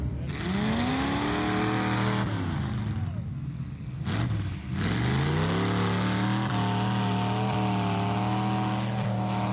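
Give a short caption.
Lifted off-road SUV engines revving hard while driving through deep mud. The pitch climbs and drops several times.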